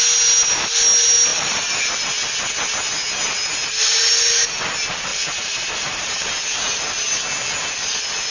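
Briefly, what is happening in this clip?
Handheld electric angle grinder grinding metal on a motorcycle's front fork. Its high whine dips in pitch and recovers several times as the disc is pressed into the work and eased off.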